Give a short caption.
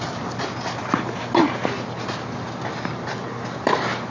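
Tennis ball hit back and forth in a rally.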